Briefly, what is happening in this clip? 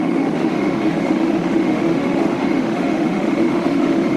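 Steady cabin noise inside a Boeing 767-300 airliner during its descent: the even drone of the engines and rushing airflow, with a thin high steady whine above it.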